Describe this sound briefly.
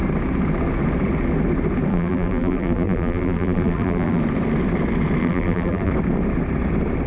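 Motorcycle cruising along a road: its engine runs steadily under a constant rush of wind and road noise. No sudden events stand out.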